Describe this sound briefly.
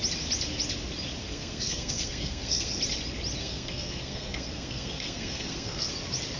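Wooden ema votive plaques on a shrine's hanging stand clattering lightly as the wind sways them.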